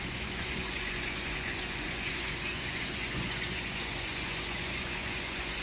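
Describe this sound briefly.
Water pouring steadily from a koi pond's sheet waterfall into the pond.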